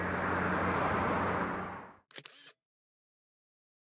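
Road traffic noise that fades out over about two seconds, then a single SLR camera shutter firing with a quick cluster of clicks, followed by silence.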